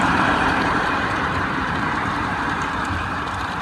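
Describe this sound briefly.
A car drives past on a rain-soaked street.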